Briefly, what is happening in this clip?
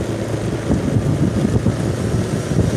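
Motor scooter's engine running as it rides along, with wind buffeting the microphone.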